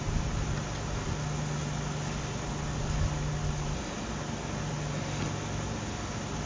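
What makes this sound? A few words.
lawn mower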